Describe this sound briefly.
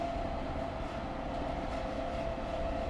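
JR East E231-series 800-subseries motor car with Mitsubishi IGBT VVVF inverter control, heard from inside the car: the inverter and traction motor whine over steady wheel-on-rail rumble. The tones fall slowly in pitch as the train slows.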